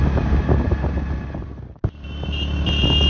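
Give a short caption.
Motorcycle riding with the engine running and wind on the microphone, first over a rocky dirt track with irregular knocks and jolts.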